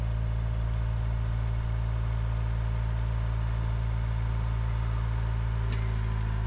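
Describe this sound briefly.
Diesel engine of a Komatsu PC60 mini excavator running steadily while it digs and loads soil into a dump truck. A few short clanks and knocks from the bucket and the soil are scattered through it.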